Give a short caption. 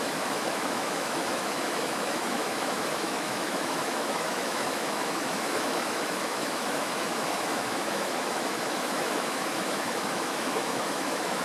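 Shallow mountain stream rushing and burbling over stones and small riffles, a steady, even water noise with no breaks.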